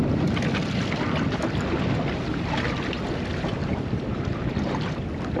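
Wind buffeting the microphone on open sea, with choppy water lapping against the small boat's hull.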